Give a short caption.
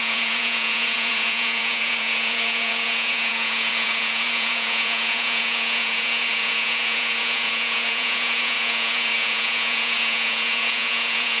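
Oster countertop blender running on its liquefy setting, blending ice cream and milk.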